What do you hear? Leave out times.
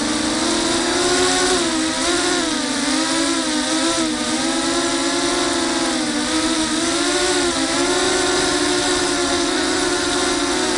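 Electric motors and propellers of a TenTech Thug 250 FPV quadcopter heard from its onboard camera: a steady buzzing whine whose pitch wavers up and down with the throttle as it flies.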